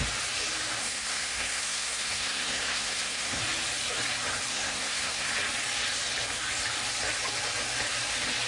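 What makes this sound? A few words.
frying chicken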